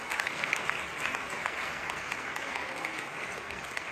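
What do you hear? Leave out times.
Audience applauding as a performer walks on stage.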